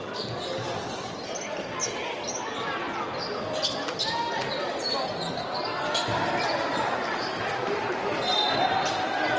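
Basketball bouncing on a hardwood court with scattered sharp knocks, over indistinct voices of players and spectators, all echoing in a large sports hall.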